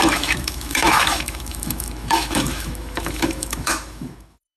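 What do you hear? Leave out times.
Spoon stirring shrimp in an Instant Pot's inner pot, with irregular knocks and scrapes against the pot over a faint sizzle of the shrimp cooking.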